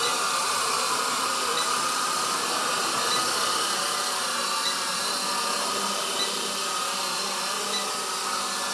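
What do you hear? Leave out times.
Blade SR 120 RC helicopter's electric motors and rotors running at a steady high whine in a hover.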